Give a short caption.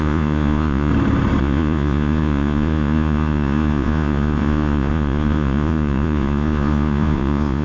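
Motorcycle engine running at low speed as the bike rolls slowly.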